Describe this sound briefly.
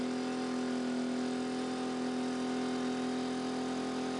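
Honda EU2000i inverter generator running at a steady engine speed.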